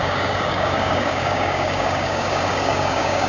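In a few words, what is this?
tractor engine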